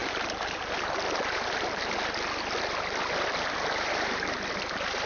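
Shallow stream water rushing steadily, with splashing from a large hooked trout thrashing at the surface.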